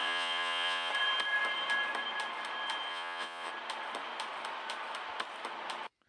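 Background soundtrack of a news video playing: a steady noisy hiss with a few high sustained tones that fade out midway, and a regular ticking at about three ticks a second. It cuts off suddenly at the end.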